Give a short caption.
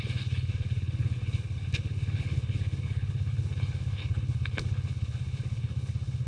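Steady low hum of a running engine.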